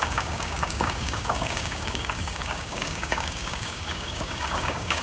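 Large wooden structure fire burning, with irregular crackling and popping over a steady low noise.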